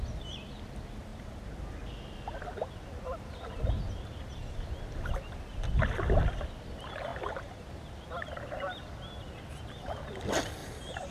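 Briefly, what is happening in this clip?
Birds calling and chirping throughout.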